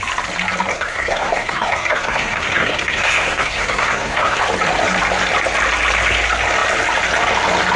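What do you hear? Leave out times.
Slices of seasoned tofu frying in a pan of hot oil: a dense, crackling sizzle.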